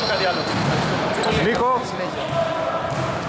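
People talking in a reverberant indoor gym, with basketballs bouncing on the hardwood court.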